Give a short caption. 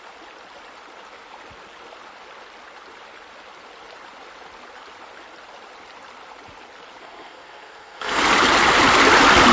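Steady rush of running, splashing water like a pool's spillover and waterfall features.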